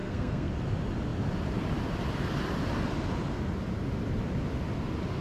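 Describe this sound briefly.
Surf washing onto the beach in a steady wash, with wind noise on the microphone.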